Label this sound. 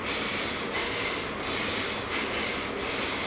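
clothing rustle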